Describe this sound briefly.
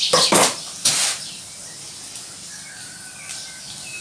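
A bird chirping and twittering in repeated short phrases, with sharp knocks and handling noises on the table between them.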